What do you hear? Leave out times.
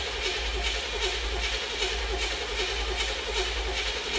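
Starter motor cranking a truck engine in an even, steady rhythm without it firing, since the distributor is disconnected. The cranking is meant to build oil pressure after long standing and to pull fuel up to the fuel filter.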